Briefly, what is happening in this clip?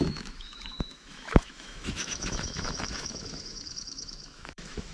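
A few sharp knocks against a canoe.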